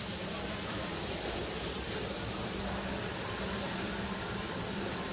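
Meat and vegetables sizzling on a hot Mongolian barbecue flat-top griddle, with oil squirted onto the plate, over a steady low hum.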